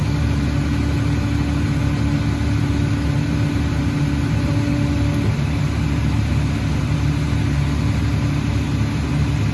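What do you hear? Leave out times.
Truck engine running steadily while driving.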